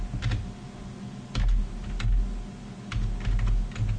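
Typing on a computer keyboard: irregular runs of keystrokes, each a short click with a low thump, in several quick bursts with short pauses between them.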